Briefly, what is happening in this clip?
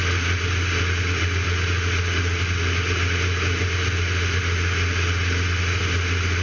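Van's RV-9A light aircraft in steady cruise: the constant drone of its piston engine and propeller, with a rush of air, heard from a camera mounted outside the airframe.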